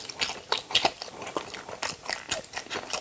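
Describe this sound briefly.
Close-miked eating: repeated crunchy bites and chewing, a dense, irregular run of crisp snaps and crackles.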